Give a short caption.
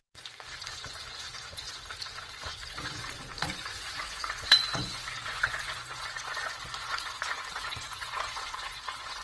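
Tofu-skin-wrapped pork and shrimp rolls sizzling in shallow oil in a frying pan on low heat.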